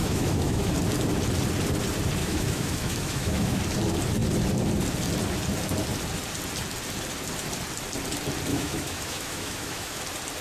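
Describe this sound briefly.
Thunder rolling over steady rain.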